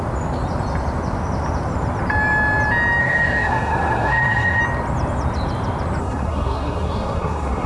North Manchester - 7 Hours Later Alarm Still Bleeping
An alarm still ringing over 7 hours later.